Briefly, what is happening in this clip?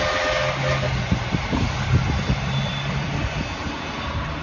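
Steam train running away into the distance, its low rumble fading steadily.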